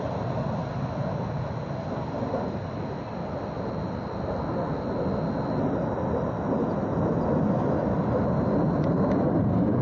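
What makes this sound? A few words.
jet aircraft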